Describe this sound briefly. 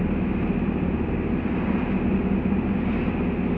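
Toyota Land Cruiser 70 heard from inside the cab while cruising at a steady speed: a steady engine drone mixed with road and tyre noise.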